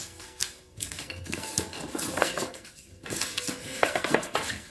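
Small glass bottles clinking and knocking against each other as they are handled and packed, an irregular run of sharp clinks, a few with a brief ring.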